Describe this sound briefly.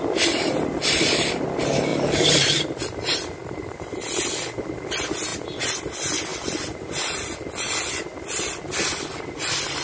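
Aerosol spray cleaner fired through a red extension straw into the ports of an idle air control valve, in many short hissing bursts one after another, some held a little longer, over a steady low background hum.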